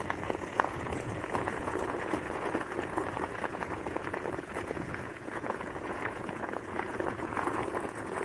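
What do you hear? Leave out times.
Wheels rolling over a gravel road: a steady crunching rush with scattered small clicks and rattles from the loose stones.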